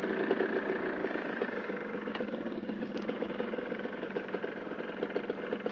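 A small motorcycle engine running steadily at idle, a fast, even rough pulsing.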